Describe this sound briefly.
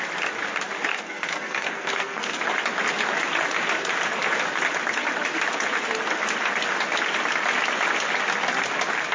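Large theatre audience applauding steadily at a ballet curtain call: dense clapping from many hands, even and sustained.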